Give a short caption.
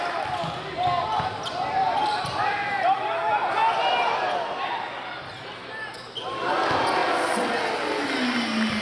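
Live game sound of a basketball game on a hardwood gym floor: the ball bouncing, sneakers squeaking in short gliding chirps, and players' and spectators' voices echoing in the large hall.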